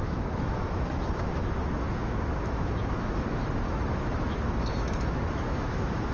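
Strong wind blowing over the microphone, a steady low rumble and rush, with one sharp click about half a second in.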